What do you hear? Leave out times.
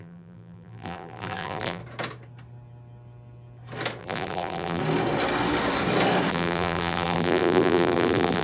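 Vintage tinplate toy train running around an O27 track loop.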